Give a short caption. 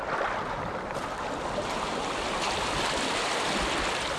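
Sea water splashing and rushing around a small boat, with wind buffeting the microphone.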